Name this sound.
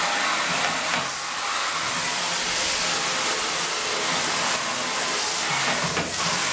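water spray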